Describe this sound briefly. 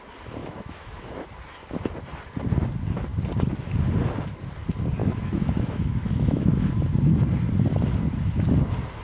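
Cross-country skis sliding and scraping on snow, with pole plants and the jolts of each stride, under steady wind noise on the microphone.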